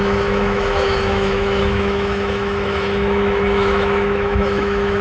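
Ambrogio 4.0 Elite 4WD robot lawnmower running as it drives across the lawn: a steady, fairly quiet electric hum over a low rumble, measured at 58 decibels on a phone app.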